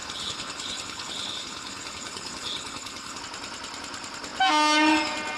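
A short, loud blast of a WAP-4 electric locomotive's air horn near the end, a single pitched honk lasting under a second, over a steady faint background.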